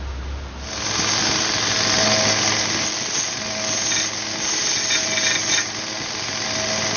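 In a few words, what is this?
belt sander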